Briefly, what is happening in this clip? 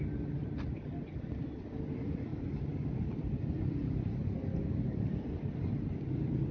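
Steady low engine rumble with a faint hum, and a few faint ticks.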